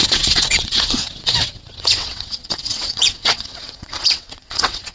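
A toddler's squeaker sandals chirp high with each step, about once a second, over the faint scuff of small feet on gravel.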